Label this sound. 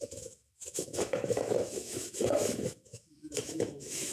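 spoon stirring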